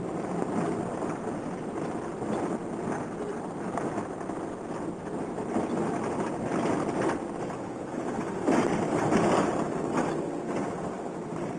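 Road and engine noise inside a moving vehicle climbing a mountain road, a steady rumbling hiss with a couple of sharper thumps from bumps, the loudest about eight and a half seconds in.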